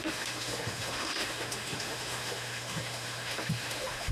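Hands untangling and handling plastic-coated cables and small plastic parts: scattered light clicks and rustles, a few sharper ones, over a steady low hum.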